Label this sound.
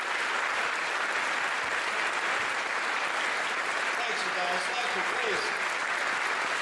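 applause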